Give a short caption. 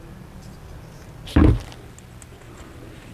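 Handling sounds from reassembling a pocket Wi-Fi router.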